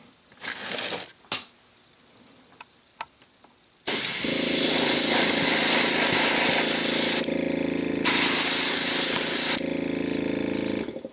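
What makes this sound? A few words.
airbrush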